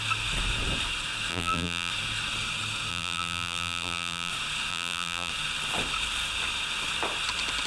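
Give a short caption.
Steady high-pitched background drone.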